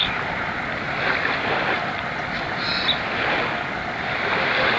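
Steady rushing noise of wind on the microphone and water moving at the surface of shallow sea water, with no engine or voice.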